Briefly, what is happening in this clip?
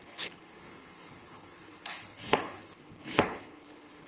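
Knife chopping food on a cutting board.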